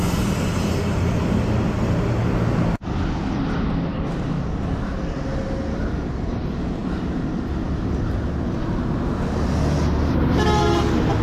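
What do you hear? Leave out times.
Road traffic and wind heard from a moving bicycle.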